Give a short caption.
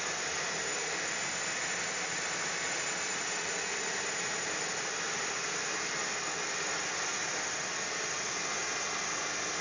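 Smart ForTwo (451) running under load on a rolling-road dynamometer.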